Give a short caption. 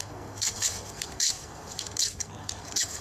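Knife blade scraping shavings off a magnesium fire-starter block: runs of quick, short scraping strokes, broken by a few brief pauses.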